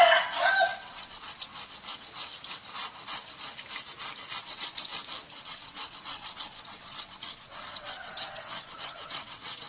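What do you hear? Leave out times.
A hand-held scrubber rubbing quickly back and forth on a small turtle's wet shell.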